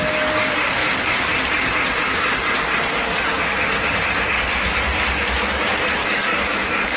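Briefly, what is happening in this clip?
Model freight train rolling along its track, a steady rattle and rumble of the cars' wheels over the rails.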